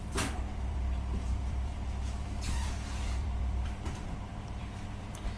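Steady low mechanical rumble with a faint steady hum above it, and one sharp click about half a second in.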